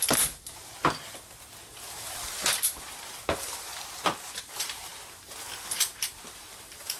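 A flat-head spray mop being pushed and turned over a hardwood floor: scattered sharp clicks and knocks from the mop's plastic head and handle, over a faint swish of the pad on the boards.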